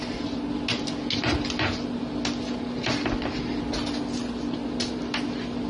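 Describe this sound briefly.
Raw fish fillets being flipped and laid down on an aluminium sheet pan: scattered soft slaps and taps.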